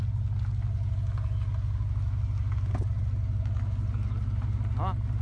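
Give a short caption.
1972 Dodge Charger's engine idling steadily with a loud, low pulsing note, heard from beside the car.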